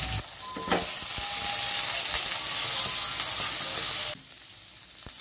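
Oil sizzling in a nonstick wok as whole tomatoes, onions, garlic and chillies fry to golden brown for a sauce. The sizzle drops sharply in level twice, and a couple of light knocks come through.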